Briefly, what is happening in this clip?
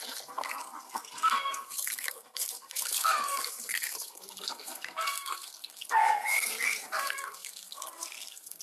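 Water from a garden hose spraying onto a Labrador's coat and splashing on the wet concrete floor. Short pitched calls break in now and then.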